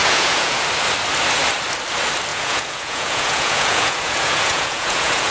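Fast-flowing woodland stream with white-water cascades: a steady rushing hiss of water.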